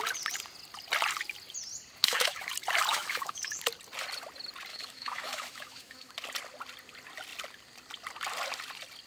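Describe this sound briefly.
Shallow stream water splashing and sloshing in irregular surges as someone wades and works in it.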